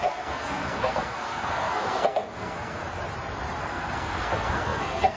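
Road traffic passing on the bridge roadway below: a steady rumble of car tyres and engines.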